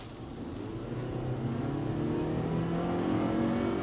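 Geely Monjaro's turbocharged petrol engine under full-throttle acceleration in Sport mode, heard from inside the cabin. The engine note rises steadily in pitch and grows louder as the SUV pulls hard from near standstill.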